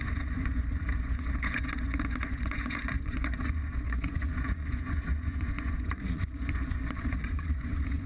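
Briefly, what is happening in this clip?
Liteville 301 mountain bike descending a rough singletrail, heard through a camera mounted on the bike. There is a steady, loud low rumble of tyres and wind, and constant rattling and clattering from the bike over the rough ground.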